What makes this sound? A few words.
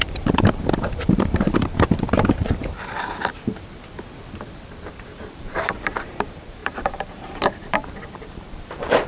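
hand tools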